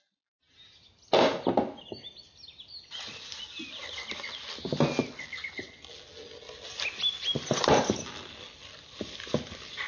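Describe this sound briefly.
Kitchen handling sounds from working with a silicone dome mold.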